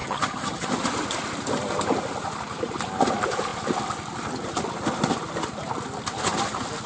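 Irregular small splashes and clicks of pond water as fish flap and are handled in a net in shallow water.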